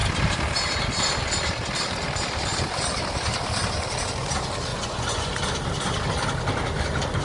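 Belarus tractor's diesel engine running steadily under load as it pulls a New Holland 644 round baler picking up hay, a continuous low rumble with the baler's mechanical clatter mixed in.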